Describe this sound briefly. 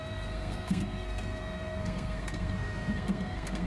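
Palax KS 35 firewood processor running.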